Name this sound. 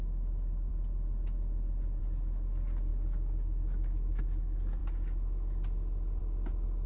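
truck engine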